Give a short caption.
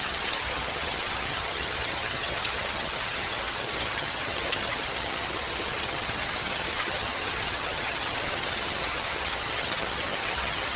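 Steady rain-like hiss with faint, scattered light ticks.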